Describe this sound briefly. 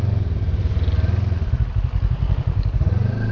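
Off-road side-by-side buggy's engine running under way.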